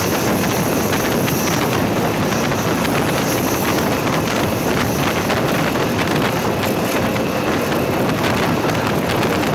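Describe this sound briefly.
Steady, loud rush of wind buffeting the microphone at the open door of a moving passenger train, mixed with the train's running noise on the rails.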